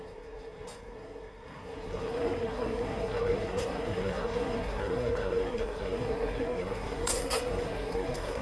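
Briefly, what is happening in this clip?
A steady hum with one constant tone throughout.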